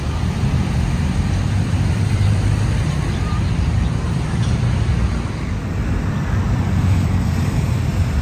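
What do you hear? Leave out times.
Busy city road traffic: a steady rumble of passing cars and buses.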